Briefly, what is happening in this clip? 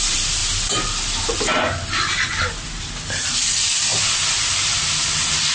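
Hot oil sizzling and frying in an iron wok over a wood fire.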